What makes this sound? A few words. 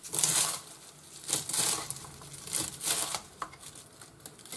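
knife chopping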